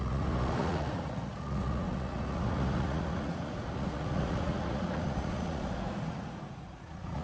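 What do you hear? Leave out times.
Diesel engine of a JCB 3DX backhoe loader running under load as it pushes soil.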